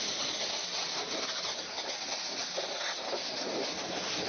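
Pressure washer gun spraying a high-pressure water jet against a car's front fender and wheel: a steady hissing rush with irregular spatter as the water strikes the panel.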